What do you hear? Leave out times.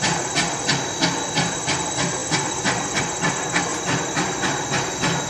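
U.S. 152, a narrow-gauge 4-6-0 steam locomotive, working toward the listener.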